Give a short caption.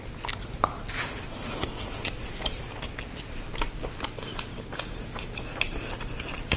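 Close-miked chewing and biting of pepperoni pizza: soft wet mouth clicks and small crust crunches scattered throughout.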